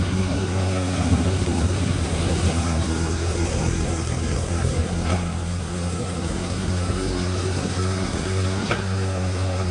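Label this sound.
excavator engine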